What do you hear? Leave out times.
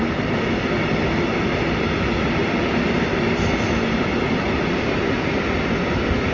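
Freight train of open coal wagons rolling past at speed: a steady loud rumble of wheels on rail with ringing tones.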